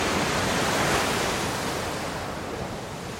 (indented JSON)
{
  "title": "東清灣, Koto island - Sound of the waves",
  "date": "2014-10-29 13:59:00",
  "description": "Sound of the waves\nZoom H6 +Rode NT4",
  "latitude": "22.05",
  "longitude": "121.56",
  "altitude": "17",
  "timezone": "Asia/Taipei"
}